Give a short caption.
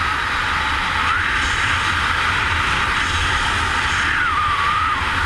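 Steady rush of freefall airflow over a helmet camera's microphone during a wingsuit flight, with faint wavering whistles.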